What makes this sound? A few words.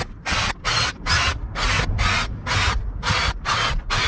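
cordless drill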